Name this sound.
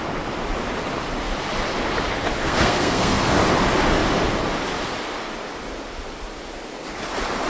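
ocean waves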